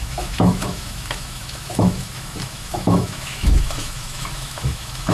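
Ground beef and diced onions sizzling in a frying pan, stirred with a wooden spatula that knocks against the pan several times.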